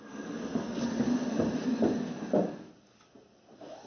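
Upholstered armchair dragged across the floor: a scraping rumble of about three seconds with a few knocks, the loudest near the end as the chair is set down.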